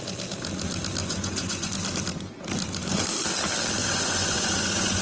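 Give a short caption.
LEGO train motor running on a test after being wired in, its gearing whirring with a fast rattle.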